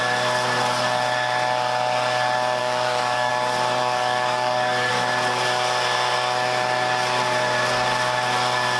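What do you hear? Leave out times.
Echo PB-2520 two-stroke handheld leaf blower running just after a cold start.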